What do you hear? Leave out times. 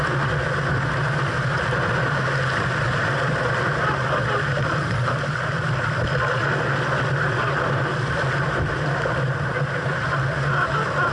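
Steady rush of strong wind on the microphone and water rushing along a 470 sailing dinghy's hull.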